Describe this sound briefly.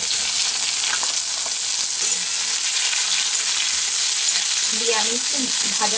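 Chopped garlic sizzling in hot oil in a metal kadai, stirred with a spatula.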